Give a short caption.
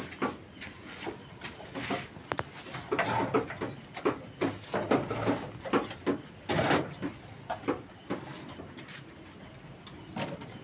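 Crickets trilling steadily at a high pitch, with scattered knocks and clatter from wooden cages and a feeding drawer being handled.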